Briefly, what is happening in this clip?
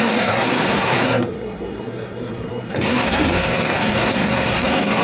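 A double-needle sewing machine stitching down the elasticated waistband of a pair of shorts, flattening it with two rows of stitching.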